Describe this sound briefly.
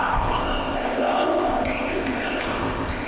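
Badminton rackets hitting a shuttlecock in a rally.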